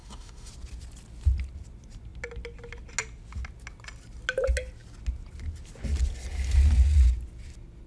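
Handling noise as a small grey CPVC cylinder is slid into a tilted graduated cylinder of water: a few light clicks and taps, some with a brief ring, then a longer rubbing, scraping noise with a low rumble about six seconds in.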